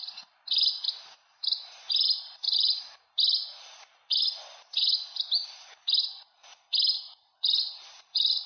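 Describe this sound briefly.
House sparrow chirping over and over.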